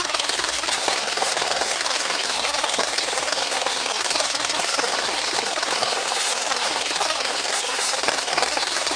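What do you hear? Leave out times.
Engine-driven rebar bending machine running, a steady, loud, rapid clatter as its disc turns to bend steel rods.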